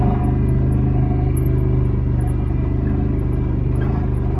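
Small off-road vehicle's engine running at a steady, unchanging speed while riding along.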